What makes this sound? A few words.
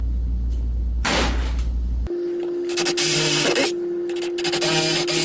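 bandsaw and drill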